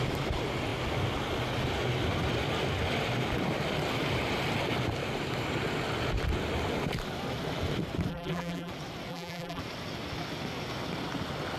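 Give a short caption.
Rushing water of a river cascade, a steady, loud rush.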